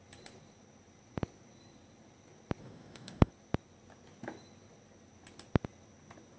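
Computer mouse button clicking as tabs are selected in a programming program: a series of sharp, irregular clicks, some in quick pairs, with a faint steady high whine underneath.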